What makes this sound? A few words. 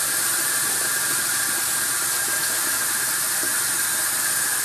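running water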